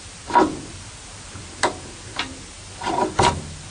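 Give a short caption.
Scattered, irregular small clicks and taps of a hex driver and fingers working a wheel collet inside a plastic wheel spat on an RC plane's landing gear.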